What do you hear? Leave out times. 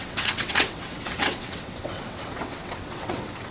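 A wallet being handled and opened.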